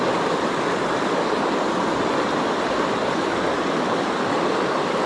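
Small mountain stream running over shallow currents and little chutes: a steady, even rush of water.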